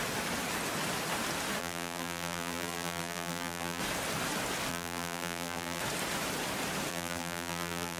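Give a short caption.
Steady, heavy rainfall: an even, dense hiss of rain on surfaces.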